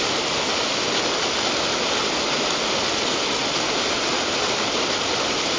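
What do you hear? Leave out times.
Steady rush of water pouring from a sewage plant's spillway outlet and churning into the pool below.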